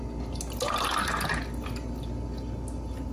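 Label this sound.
liquid pouring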